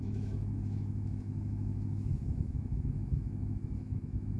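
A steady low engine drone, constant in pitch, with a short knock right at the start.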